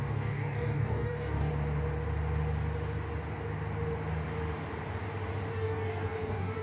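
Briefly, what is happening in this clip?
Steady road-traffic rumble: a low engine drone with a faint held hum that drifts slightly lower in pitch.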